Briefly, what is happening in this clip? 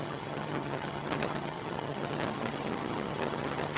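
A vehicle travelling at freeway speed.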